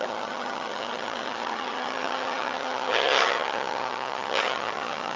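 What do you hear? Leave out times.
Road traffic heard from a distance.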